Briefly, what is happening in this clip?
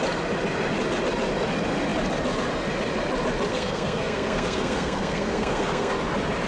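Long Canadian Pacific coal train's cars rolling past steadily.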